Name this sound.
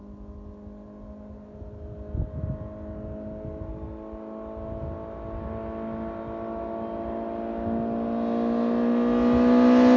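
motorcycle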